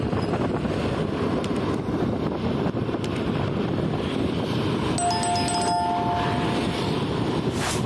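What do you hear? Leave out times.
Steady road and traffic noise with wind on the microphone.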